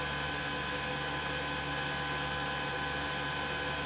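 K40 CO2 laser cutter powered up with its cooling and exhaust machinery running: a steady whirring hiss with a low hum and a few fixed tones.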